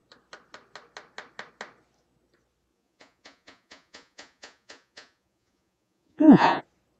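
Claw hammer tapping a small tack nail through fabric into a wooden canvas stretcher: two runs of quick, light taps, about five a second. A sigh with a falling pitch follows about six seconds in, the loudest sound here, as a tack goes in crooked.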